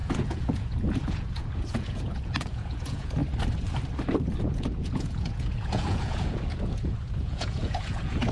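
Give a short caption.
Wind rumbling on the microphone over sea water splashing along the boat, with frequent short sharp knocks and slaps as a freshly landed queenfish is handled and unhooked on the boat's deck.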